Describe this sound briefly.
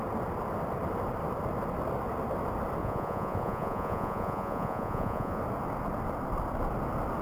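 Fast brook water rushing over rocks and ice in a loud, steady, low-pitched rush.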